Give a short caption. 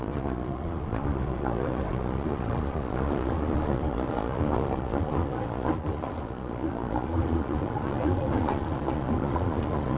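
MTR Metro-Cammell EMU motor car running between stations, heard from inside the car: a steady rumble of wheels on rail.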